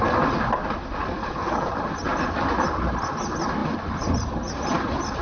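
Bulldozer working on a demolition: a steady mechanical noise, with a sharp knock about half a second in and a run of quick high chirps from about one and a half seconds in.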